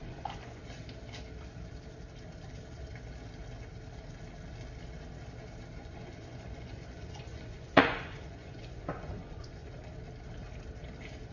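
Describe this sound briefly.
A cream and broth sauce simmering in a stainless sauté pan on a gas burner, a steady low bubbling hiss. A few sharp taps of a utensil against the pan stand out.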